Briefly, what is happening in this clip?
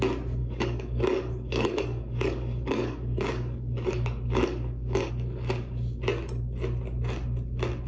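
Close-up crunching and chewing of toasted cornstarch chunks and powder.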